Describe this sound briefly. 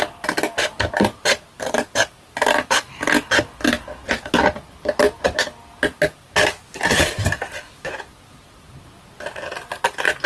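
Small scissors snipping through cardstock in short, irregular cuts.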